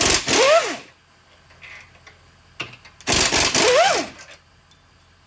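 Handheld power ratchet run on a bolt in two short bursts, one near the start and one about three and a half seconds in. Each is a rapid mechanical chatter with a whine that rises and then falls.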